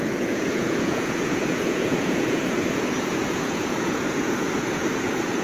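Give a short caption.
Steady rushing noise of shallow river water stirred up around a wading elephant's legs.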